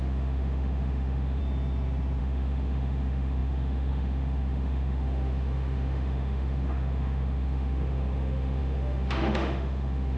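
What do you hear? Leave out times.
Steady low mechanical hum of running machinery.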